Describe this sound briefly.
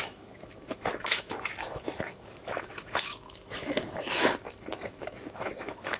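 Close-miked biting and chewing of crispy, chili-coated fried chicken.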